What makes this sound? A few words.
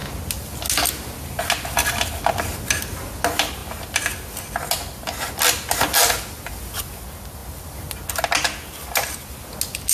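ratchet wrench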